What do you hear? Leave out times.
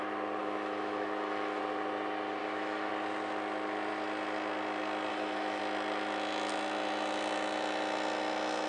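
Powered paraglider trike's engine and propeller running, heard first from on board, loud and mixed with wind buffeting on the microphone.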